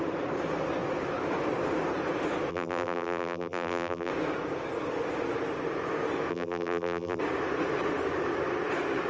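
Metro train running through a tunnel, heard from inside the passenger car: a loud, steady roar of wheels on rail and running gear, with a few faint clicks.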